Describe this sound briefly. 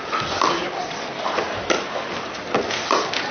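Pickleball rally.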